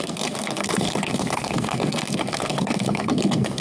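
A small crowd applauding: a dense, irregular patter of hand claps that tapers off near the end.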